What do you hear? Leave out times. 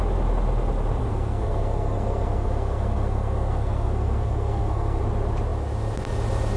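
Scattered clicks.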